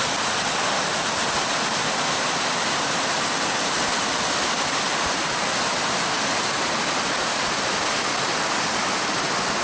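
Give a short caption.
Snowmelt creek cascading over granite slabs: a steady rush of water.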